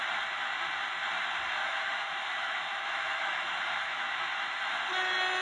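Sound decoder of an H0-scale model Renfe 269 electric locomotive playing its locomotive sounds through the model's small speaker: a steady rushing noise, then a horn sounding a little over four and a half seconds in and held to the end.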